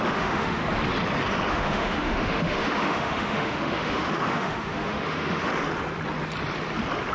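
Water washing along the hull of a moving Hobie Outback kayak, a steady hiss with wind on the microphone, easing off a little in the second half.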